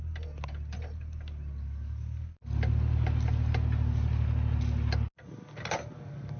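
Hitachi 20U mini excavator's engine running steadily as it digs, with scattered light clicks and knocks from the working arm and bucket and one sharp knock about five and a half seconds in. The sound breaks off abruptly twice.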